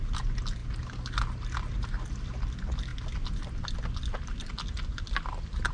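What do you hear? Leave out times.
Raccoons chewing and crunching shelled peanuts, with a continual irregular patter of small clicks and crackles as nuts are picked up and bitten, over a steady low hum.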